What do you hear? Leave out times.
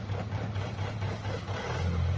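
XY-3 hydraulic drilling rig running with a steady low engine hum as its levers are worked.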